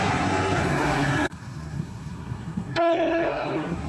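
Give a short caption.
V/Line VLocity diesel railcars sounding their horns in a string of separate blasts, each a steady multi-note chord.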